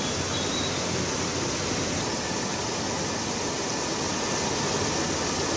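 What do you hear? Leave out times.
Floodwater rushing and pouring through a culvert and over a stone wall.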